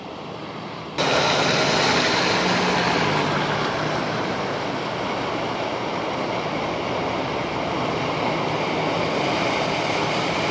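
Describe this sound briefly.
Cars driving slowly through floodwater, the tyres sending up a steady rush and wash of water, with engines running low underneath.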